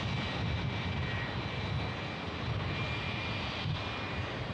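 Jet engines of a climbing Airbus A320-family airliner after takeoff, a steady distant roar with low rumbling swells.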